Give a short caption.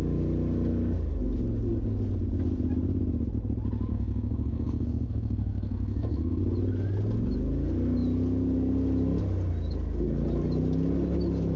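Polaris RZR Turbo side-by-side engine heard from inside the open cab, driven slowly over rough trail.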